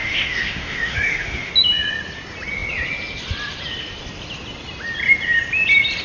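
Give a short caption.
Woodland birdsong: several small birds singing and chirping at once, with quick whistled notes sliding up and down.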